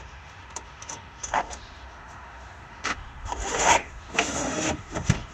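A metal locking rod being unscrewed and drawn out of a van's swivel seat base. There are a few light clicks, then scraping rasps about three and a half and four and a half seconds in as the rod slides out, and a knock near the end.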